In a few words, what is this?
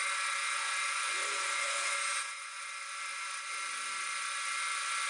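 milling machine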